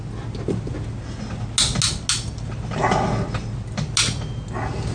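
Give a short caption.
Ratcheting crimping tool clicking as its jaws close a blue insulated ring terminal onto 14-gauge wire. There are several sharp clicks in small groups, with a soft rustle of handling between them.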